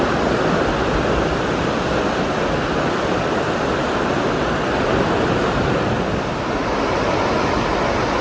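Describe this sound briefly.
Steady wash of sea surf breaking along a shallow reef shore, with some wind.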